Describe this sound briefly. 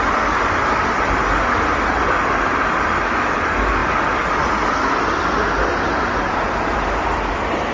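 Motorcycle on the move, heard from the rider's position: a steady wash of engine, tyre and wind noise that slowly grows quieter.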